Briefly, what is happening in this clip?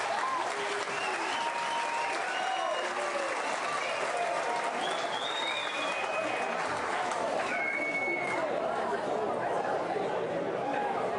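Audience applauding, with many voices cheering and calling out over the clapping.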